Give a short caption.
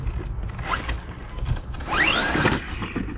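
Electric RC truck's motor whining up and down in short throttle bursts, on a 3S battery.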